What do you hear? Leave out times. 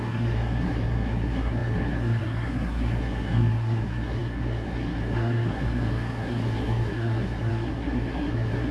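Diesel train at a station platform, its engine running with a steady low drone.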